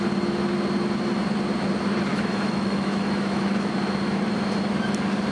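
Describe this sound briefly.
Volvo B10BLE single-deck bus heard from inside the saloon while driving: a steady low engine and drivetrain drone.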